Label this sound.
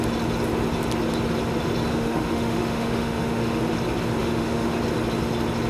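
drone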